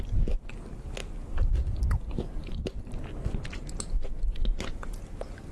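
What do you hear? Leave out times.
Close-miked biting and chewing of fresh strawberries: soft, juicy bites and wet mouth clicks, picked up by a pair of ASMR microphones.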